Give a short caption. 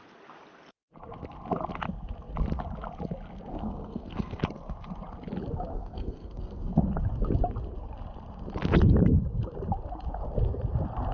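Underwater audio picked up by an action camera in its housing: a muffled, continuous water sloshing and gurgling.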